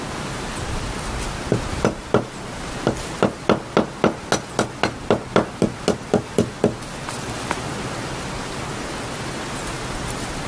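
A hand tool hammering on the wooden logs of a cabin wall: about seventeen sharp knocks. Three come about one and a half seconds in, then after a short pause a steady run of roughly three strikes a second, which stops suddenly about six and a half seconds in.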